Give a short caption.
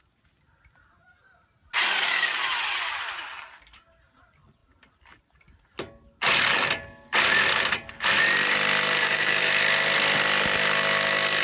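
Corded electric impact wrench running on a nut on a front-hub wheel stud, pulling a replacement stud into the hub.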